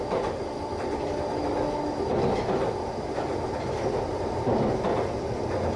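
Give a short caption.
A London Underground 1972 Stock train running between stations, heard from inside the car.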